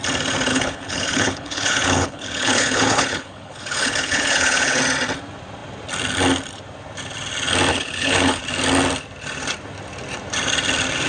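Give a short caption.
Wood lathe turning palm wood.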